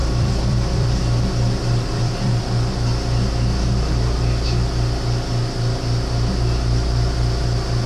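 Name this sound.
machine hum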